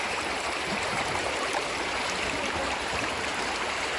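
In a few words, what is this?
stream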